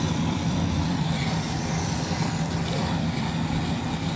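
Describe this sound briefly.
Battery-powered Thomas & Friends toy train engines running on plastic track.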